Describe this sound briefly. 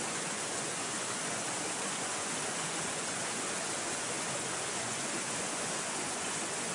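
Muddy rainwater running in a normally dry rambla, rushing steadily over stones and small drops.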